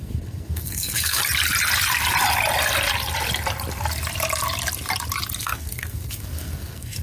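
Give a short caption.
Pomegranate juice poured from a glass bowl through a fine-mesh metal strainer into a metal pot.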